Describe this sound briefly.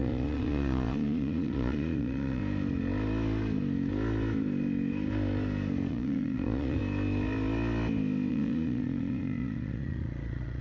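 Honda CRF250 Rally's single-cylinder four-stroke engine running under way on a dirt trail. Its pitch rises and falls over and over as the throttle is opened and rolled off, with some clatter from the bike.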